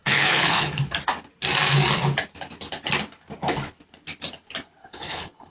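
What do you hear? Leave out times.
Plastic soup sachet from a cup noodle being handled, torn open and squeezed out: a run of short crinkling rustles.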